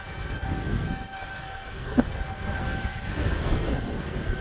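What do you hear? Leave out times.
Wind gusting on the microphone.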